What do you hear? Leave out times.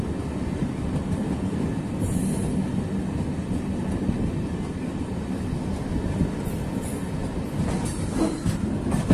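Passenger train running on the track.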